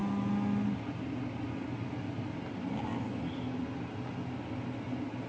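Steady low hum of a running kitchen appliance, with a held, hummed voice note in the first second.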